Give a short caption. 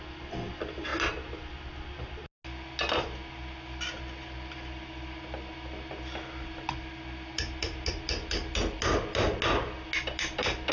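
Scattered metal clinks and knocks from stainless steel stock being worked in a bench vise.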